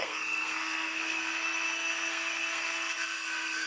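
Dremel rotary tool spinning at a steady high speed with a cut-off disc, grinding into a pole to shorten it. About three seconds in the grinding hiss gets brighter and a second, lower whine joins in.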